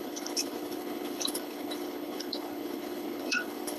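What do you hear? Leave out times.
Close-miked hand-eating sounds: fingers kneading rice and food on a plate, making scattered soft, sticky squishes and small clicks.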